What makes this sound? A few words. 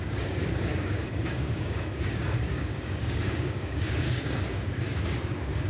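freight train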